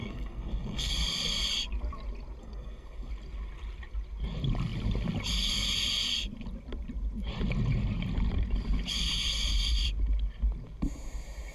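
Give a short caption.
A scuba diver breathing through a regulator underwater.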